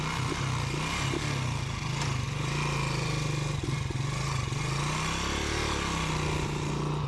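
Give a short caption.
Honda TMX 155's single-cylinder four-stroke engine running through an aftermarket Takasago muffler while the bike is ridden, its exhaust note rising and falling with the throttle.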